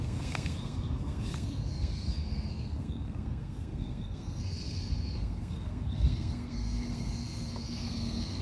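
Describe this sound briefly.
Small birds chirping and twittering in the background, many short rising and falling notes, over a steady low rumble.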